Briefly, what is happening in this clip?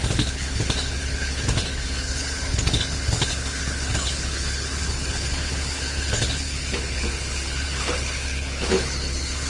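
Mini excavator's diesel engine running steadily, with scattered metallic clinks and knocks from the lifting chains and bucket on a cracked concrete pile head.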